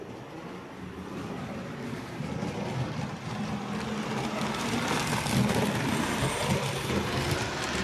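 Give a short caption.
HO scale model train running past close by, a rumble of wheels on rail and motor hum.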